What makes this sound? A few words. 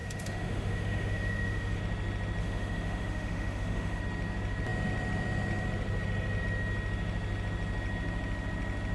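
drone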